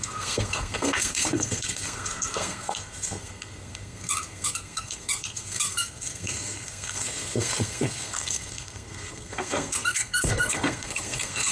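Squeaky rubber dog-bone toy squeaking over and over in quick runs as a large dog chews it.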